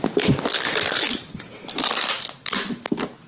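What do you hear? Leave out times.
An empty plastic water bottle crackling and crinkling in irregular bursts as a puppy bites and chews it, with brief quiet pauses between bouts.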